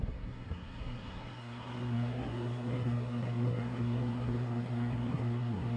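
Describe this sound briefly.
Goodman 2-ton 13 SEER heat pump outdoor unit running in cool mode: a steady electrical hum with fan noise.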